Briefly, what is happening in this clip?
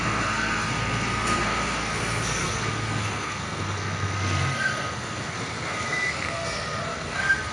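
Diesel engines of container trucks running at low speed as they maneuver, with a steady high whine and a few short air-brake hisses.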